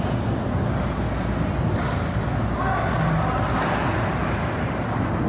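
Ice rink ambience during a hockey game: a steady hum of the arena with skates scraping across the ice, and a faint distant shout around two and a half seconds in.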